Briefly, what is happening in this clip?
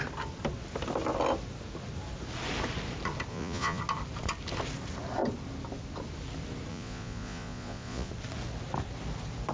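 Scattered clicks, knocks and rustles as a small plastic Ubiquiti wireless antenna and its stand are handled and a cable is plugged into it.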